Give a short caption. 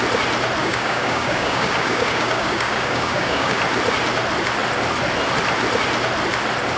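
Pool water splashing and churning right at a microphone held at the water's surface as a swimmer swims past, a steady rushing wash with a faint low hum beneath.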